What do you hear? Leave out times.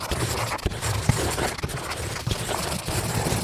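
Pen scratching across paper as sketches are drawn: a continuous scratchy rasp with many small ticks.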